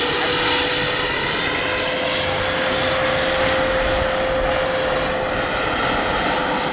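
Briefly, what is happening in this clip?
Radio-controlled scale model helicopter flying overhead: a steady, high, droning whine that drifts slightly in pitch, its sound slowly swelling and fading as the helicopter moves about the sky.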